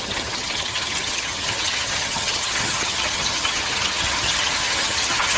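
Floured shrimp deep-frying in hot oil in an electric deep fryer: a steady sizzle full of fine crackles, slowly growing a little louder.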